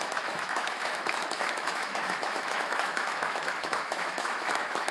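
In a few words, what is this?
applause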